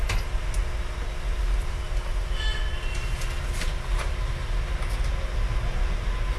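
Steady low rumble of workshop background noise with a faint steady hum, broken by a few light clicks and taps of handling on the bench.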